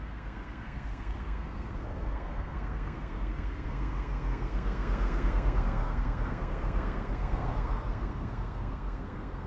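A car driving past on the street, its noise building to a peak about halfway through and then fading away.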